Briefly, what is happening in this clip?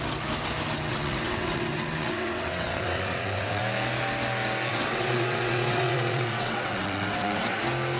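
Motor vehicle engines running, one engine's pitch stepping up and down as it is driven.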